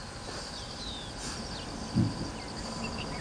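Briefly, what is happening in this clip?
An insect trilling steadily on one high pitch, with scattered short bird chirps. Two low thumps.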